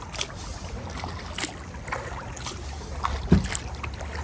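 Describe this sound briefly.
Kayak being paddled on a river.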